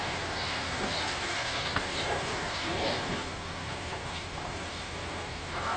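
Small birds chirping in short high calls, with indistinct voices of people in the background over a steady noise floor.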